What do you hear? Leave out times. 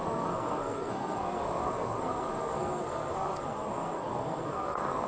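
River water rushing over rocks and small rapids, a steady even rush.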